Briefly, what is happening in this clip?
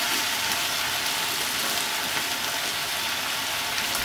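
Pork, potatoes, onion and carrot frying in a pot with a steady sizzle.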